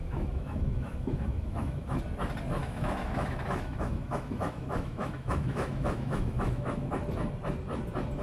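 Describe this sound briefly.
Narrow-gauge steam train heard from aboard its coaches.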